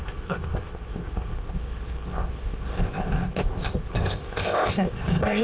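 Small clicks and taps from handling clear acrylic stamps on a hinged stamping platform, as the stamp is pressed into position and the platform is worked.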